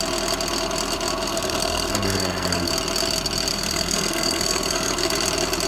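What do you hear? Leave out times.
Torque tube of a 2005 C6 Corvette automatic turning with the engine running, heard up close under the car: a steady mechanical running noise with a constant high whine. This is the noise of a worn torque tube that needs rebuilding.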